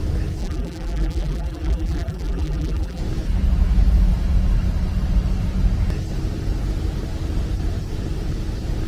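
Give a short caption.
Low, steady road rumble of the NIO ES7 electric SUV on the move, with a faint steady hum over it that shifts pitch a couple of times.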